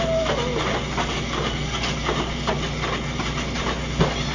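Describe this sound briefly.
Cats meowing.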